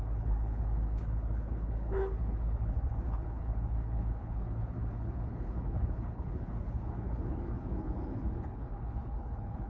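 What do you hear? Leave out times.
Mahindra Thar 4x4 on the move.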